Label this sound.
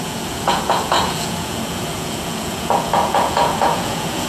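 knocking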